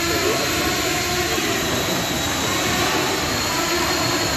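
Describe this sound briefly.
Small quadcopter drone's electric motors and propellers buzzing steadily, the pitch wavering as it hovers and manoeuvres.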